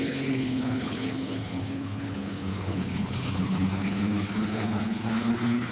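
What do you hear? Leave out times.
Mini-truck class race trucks running laps on a paved oval, their engines rising and falling in pitch as they come through the turn and past the fence.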